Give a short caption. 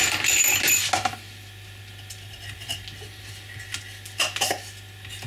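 Wooden connector piece being test-fitted over protruding joining screws.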